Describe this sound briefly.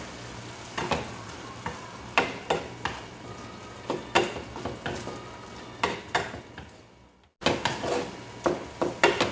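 Spatula knocking and scraping against a frying pan as chicken and mushroom filling is stirred: irregular clicks and taps.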